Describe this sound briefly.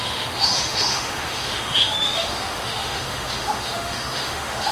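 Birds chirping in short, scattered calls over a steady background hiss and low hum.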